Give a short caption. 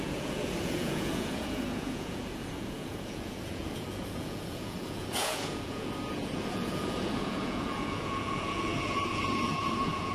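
Bombardier AGC regional multiple-unit train at a station platform.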